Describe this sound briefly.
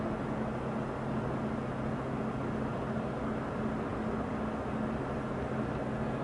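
Steady electric machine hum of a large engine lathe under power.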